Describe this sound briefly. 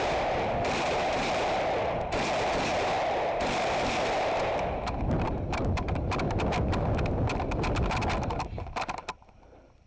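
Rapid gunfire from a competitor's own rifle and pistol, fired right at a body-worn camera, so loud that the recording clips almost throughout.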